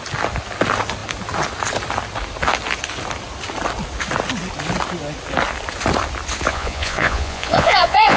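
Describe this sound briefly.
Footsteps of several people walking on a trail covered in fallen leaves, with a rapid run of short rustles and crackles from the leaves underfoot.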